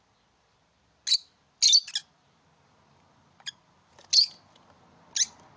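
Rosy-faced lovebirds giving short, high-pitched chirping calls, about seven in all, including a quick cluster of three about two seconds in.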